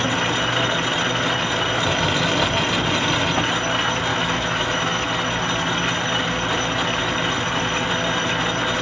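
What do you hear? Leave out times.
Metal lathe running steadily under power during single-point thread cutting, its gear train giving an even whir made of many steady tones over a mechanical hiss.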